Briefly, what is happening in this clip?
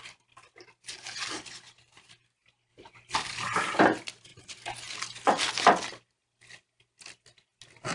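Dry phragmites reed stalks rustling and crackling as they are handled and tied into a bundle with twine, coming in irregular bursts with short pauses between.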